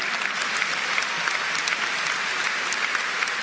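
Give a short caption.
A large audience applauding.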